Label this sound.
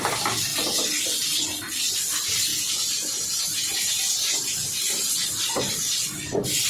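washing machine water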